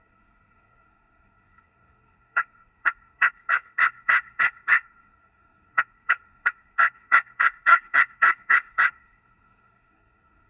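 Turkey yelping: two runs of short, evenly spaced calls, about three a second, the first of about eight notes growing louder, the second of about eleven.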